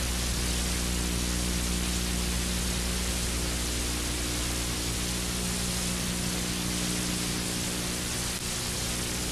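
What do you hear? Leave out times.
Steady hiss with a low electrical hum made of several steady tones: the empty audio line of a broadcast recording, with no voice on it.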